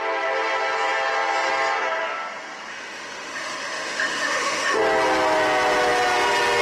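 NS (Dutch Railways) train sounding its horn twice: a blast of about two and a half seconds, then after a short gap a second, longer blast. The low rumble of the approaching train rises under the second blast.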